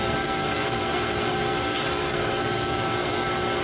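Steady electrical mains hum with low room noise, with a faint tick about one and a half seconds in and a faint thin high tone coming in near the end.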